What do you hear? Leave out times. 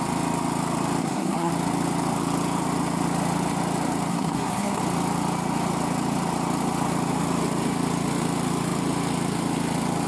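Small single-cylinder gas engine of a homemade motorized snow sled running steadily under load as the sled pushes through deep, unpacked snow.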